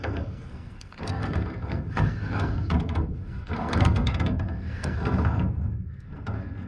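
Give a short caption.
Pipe wrenches turning threaded black gas pipe at the furnace's gas valve: metal scraping and clicking in spurts as the joint is worked.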